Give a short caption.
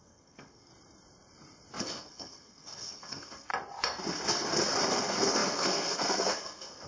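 Intermittent short rustles and scrapes of white flour being scooped and tipped from a mug into a plastic mixing bowl.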